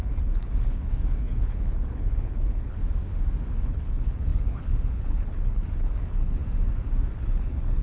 Athen, Piräus, harbour - ship horn and drone of leaving cruise liner
two cruise liners blow their horns, while one is leaving the harbour at Piraeus. Deep drone of diesel engines, city hum.
(Sony PCM D50, Primo EM172)
Pireas, Greece, 5 April 2016, 21:20